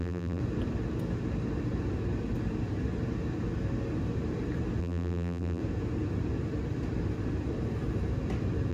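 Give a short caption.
Shop heater running with a steady low rumble and hum, with a few faint ticks.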